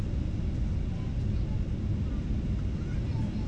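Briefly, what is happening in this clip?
Passenger airliner cabin noise: a steady low rumble of engines and airflow heard from inside the cabin, with faint voices in the background.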